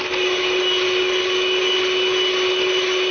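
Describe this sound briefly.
Electric hand mixer whipping heavy cream in a bowl.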